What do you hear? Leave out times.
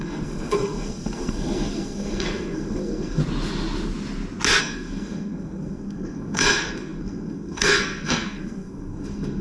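Plier-style dog nail clipper snipping through the tips of a dog's toenails.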